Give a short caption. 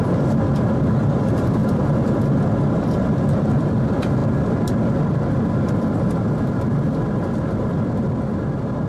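Steady rushing air and engine noise inside a jet aircraft in cruise flight, with a few faint steady tones above the rush.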